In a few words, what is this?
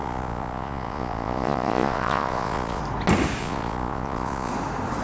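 car bonnet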